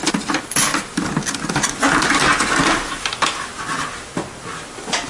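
Irregular light clicks and taps of hard plastic as a Ski-Doo BV2S snowmobile helmet's visor is worked off its side pivot by hand, fewer near the end.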